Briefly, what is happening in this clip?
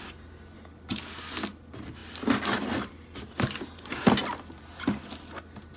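Cardboard shipping box being cut open and handled: a blade scraping along the box and its tape.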